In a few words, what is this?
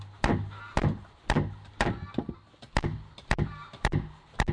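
chopping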